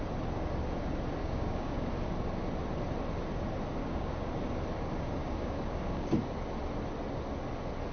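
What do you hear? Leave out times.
Steady low rumble of road traffic, with a few sharp clicks.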